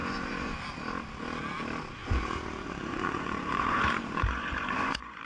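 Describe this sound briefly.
Yamaha YZ250F four-stroke single-cylinder motocross engine, heard from on the bike, revving hard and shifting through the gears, its pitch climbing again and again.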